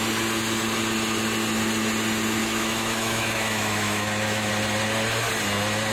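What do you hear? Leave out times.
Simson Star moped's 50 cc two-stroke single-cylinder engine held at high revs during a burnout, the rear wheel spinning.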